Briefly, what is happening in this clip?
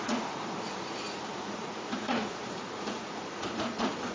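Light clicks and taps of dishes being handled: a ceramic plate and a bowl of spice rub knocked while steaks are rubbed and turned by hand.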